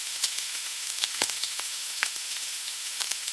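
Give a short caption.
An egg frying in a pan: a steady sizzle with frequent sharp crackles and pops.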